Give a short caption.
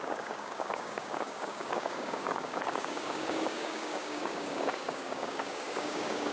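Street driving noise from a moving car: a steady hiss scattered with many small ticks and crackles.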